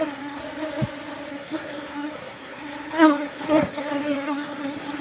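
Asian honey bee (Apis cerana) colony buzzing in a steady hum from the open hive, with a louder swell about three seconds in and a few soft knocks.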